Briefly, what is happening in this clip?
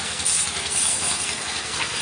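Portable sawmill running steadily, its engine going while the blade cuts through a log pushed through by hand.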